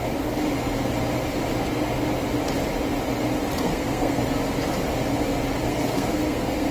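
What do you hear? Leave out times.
Steady drone of boiler-room equipment running in the background: an even mechanical noise with a constant low hum that does not change.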